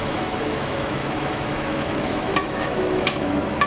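Puréed tomato poured into hot oil and fried ginger-garlic paste in a non-stick frying pan, sizzling steadily. A few sharp clicks in the second half as a spatula scrapes the last of the purée from the bowl.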